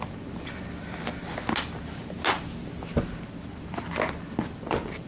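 Paper notebooks being handled: several short, sharp taps and flicks of pages and covers, the loudest about two and a half seconds in.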